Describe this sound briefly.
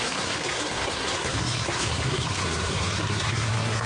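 Spring water welling up through a pipe set in the sand and running over the sandy bed: a steady pouring, trickling sound.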